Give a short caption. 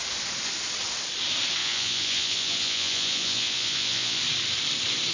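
Rinse water spraying onto a soaked rug and the wet floor of a wash pit, a steady hiss and splatter.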